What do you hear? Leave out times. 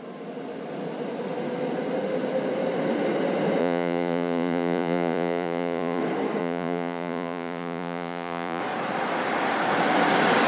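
Container freight train hauled by a JR Freight EF81 electric locomotive passing through a station at speed.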